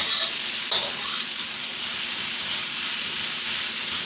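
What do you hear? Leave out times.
Chopped cabbage and red onion sizzling steadily in a hot steel wok while being stir-fried, with a metal wok spatula scraping and tapping against the pan at irregular moments.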